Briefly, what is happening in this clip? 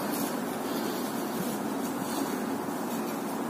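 Steady outdoor background noise.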